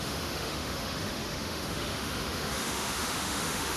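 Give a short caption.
Steady rush of the flooded Koshi River churning past the barrage gate piers.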